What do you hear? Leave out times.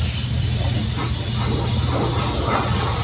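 Airbrush spraying paint, a steady hiss of air.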